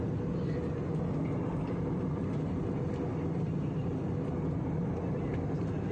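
Steady cabin noise of an Airbus A320-family airliner in flight, heard from a window seat: the even, unbroken rumble of the jet engines and the air rushing past the fuselage, strongest in the low range.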